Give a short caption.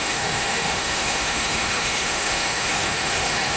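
Sawmill machinery running steadily: electric motors and the big saw wheel turning as a squared timber block is carried along on the rail carriage.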